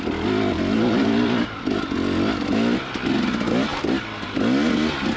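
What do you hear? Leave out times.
2018 Husqvarna TX300 two-stroke enduro bike engine, carbureted.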